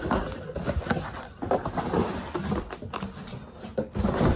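Cardboard shipping box being torn open and handled: irregular rustling, scraping and short knocks of cardboard.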